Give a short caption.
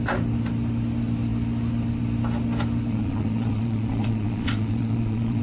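Scattered small clicks and taps of plastic and metal hood-latch parts and a screwdriver being handled and fitted.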